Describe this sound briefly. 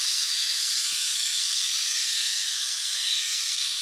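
Kärcher SC 4 EasyFix steam cleaner jetting steam through its cloth-covered nozzle onto a steering wheel.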